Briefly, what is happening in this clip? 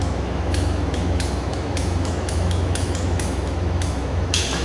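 Knocks and clicks of blue PVC water pipes and plastic fittings being handled.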